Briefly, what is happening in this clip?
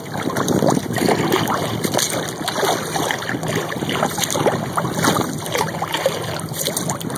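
Kayak paddle strokes.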